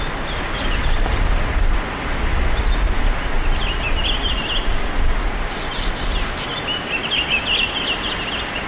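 Wind rumbling on the microphone over outdoor background noise, with small birds chirping in short trilling bursts twice. The wind rumble drops away about seven seconds in.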